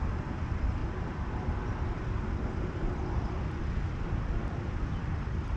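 Wind buffeting the camera's microphone: a steady, fluttering low rumble under a faint outdoor hiss.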